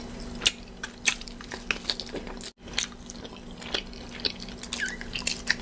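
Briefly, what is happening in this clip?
A person biting and chewing oven-fried chicken wings, with irregular wet mouth clicks and smacks and some crunching. A steady low hum runs underneath.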